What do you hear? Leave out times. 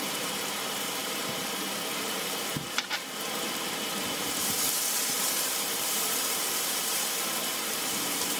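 Food frying in hot oil in a nonstick wok: a steady sizzle, with the spatula stirring now and then.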